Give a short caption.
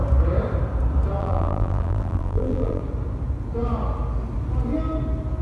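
Indistinct talking voices over a steady low hum.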